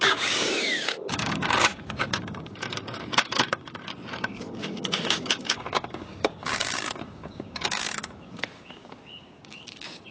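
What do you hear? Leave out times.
Power drill running in several short bursts, its pitch rising as it spins up, while mounting holes are drilled for an antenna bracket. Later come scattered clicks and rattles of small parts and cable fittings being handled.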